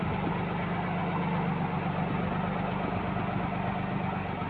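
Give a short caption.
Tractor engine running steadily at low revs as the tractor, with a rotary tiller hitched behind, moves off slowly.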